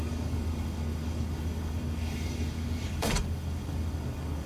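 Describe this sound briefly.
Steady low rumble of a truck driving, heard from inside the cab.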